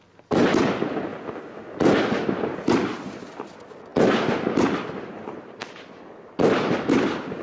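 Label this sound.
fireworks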